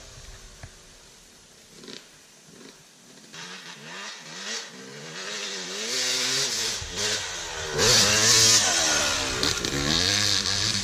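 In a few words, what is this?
dirt bike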